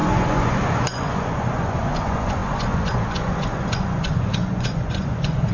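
Chrome Zippo lighter: a sharp metallic click of the lid about a second in, then the flint wheel struck over and over, about a dozen short scratchy strikes at three or four a second. The lighter is hard to light.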